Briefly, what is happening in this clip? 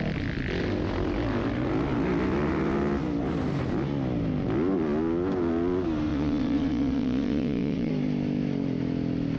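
Motocross bike engine revving up and falling off over and over as it is ridden hard around a dirt track, heard from the rider's helmet.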